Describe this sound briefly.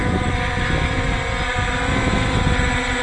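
Hexacopter drones hovering, their six electric motors and propellers giving a steady multi-tone whine, with gusty wind buffeting the microphone.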